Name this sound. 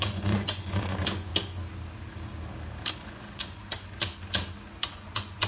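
spinning top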